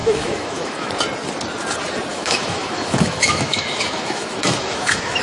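Badminton rally: sharp, separate cracks of racket strings hitting the shuttlecock at irregular intervals, coming faster and louder in the second half, over a faint hiss of hall ambience.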